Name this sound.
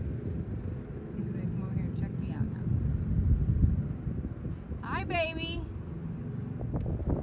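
lawn mower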